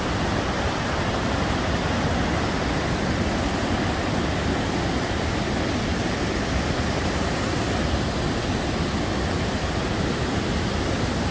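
Waterfall and fast river cascades rushing, a steady even noise with no let-up.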